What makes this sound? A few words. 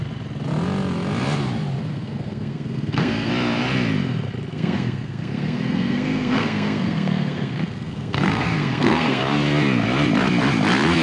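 dirt bike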